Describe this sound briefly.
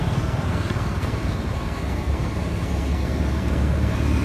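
Motor vehicles passing.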